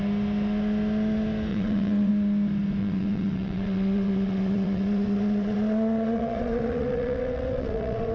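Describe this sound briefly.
BMW S1000XR's inline-four engine running at speed under the rider, its pitch rising and easing off with the throttle.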